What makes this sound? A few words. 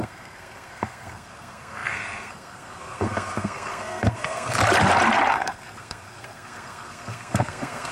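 water splashing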